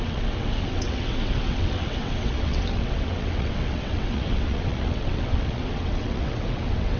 LLuvia gotas terraza
grabación después de un día de lluvia
gotas, lightning, lluvia, rain, raindrops, raining, Terrace, terraza, thunder, thunderstorm, ver, weather